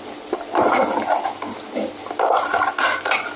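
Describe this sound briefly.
Hands mixing and squeezing pieces of boiled pork in a wet marinade inside a plastic tub.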